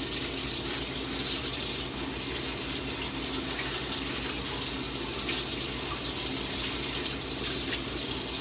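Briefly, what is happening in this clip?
Kitchen faucet running steadily into the sink, a constant rushing hiss, as a plastic takeout-container lid is washed with soap under it.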